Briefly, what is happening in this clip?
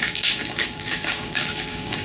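Italian greyhound gnawing a hard dried chew: irregular sharp crunches and cracks.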